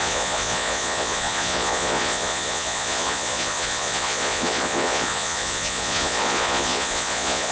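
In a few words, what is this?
river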